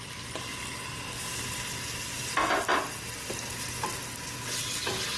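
Raw chicken cubes sizzling in hot olive oil in a pot, a steady hiss, while a wooden spatula stirs them, with a few short scrapes and knocks of the spatula against the pot.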